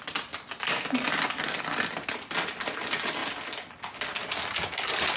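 Plastic cat-treat packet crinkling as it is handled, a dense run of fine crackles that swells and fades.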